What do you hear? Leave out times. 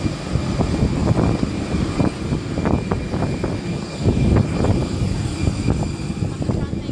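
Airport apron noise: a steady rumble of aircraft engines with a faint high whine above it, wind buffeting the phone's microphone, and scattered knocks of handling and footsteps.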